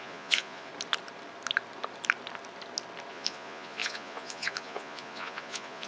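Close-up chewing of raw fish: soft, wet mouth clicks at an irregular pace, several a second at times.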